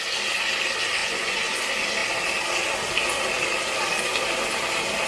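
Green beans sizzling and bubbling steadily in a pot on high heat as the last of their cooking water boils off, nearly cooked dry.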